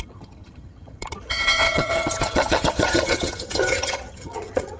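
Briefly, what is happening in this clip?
Raw crabs being cleaned by hand: a run of sharp clicks and knocks of crab shell.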